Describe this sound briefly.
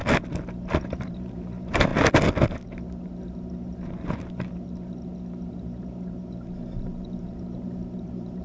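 Underwater sound inside an aquarium, picked up by a camera in a waterproof housing: a steady low electrical hum from the tank's equipment.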